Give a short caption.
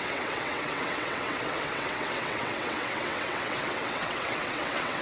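Heavy rain falling: a steady, even hiss of water.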